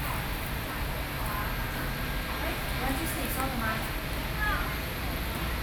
Taipei Songshan Airport (TSA), Taiwan - Airport
Taipei City, Taiwan, November 2012